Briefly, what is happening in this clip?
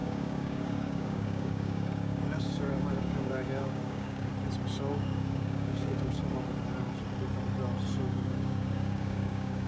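Golf cart engine running steadily as the cart drives across the field.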